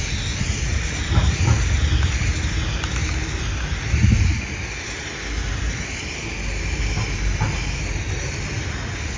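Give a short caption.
Aerosol spray paint can hissing steadily as paint is sprayed onto a wall.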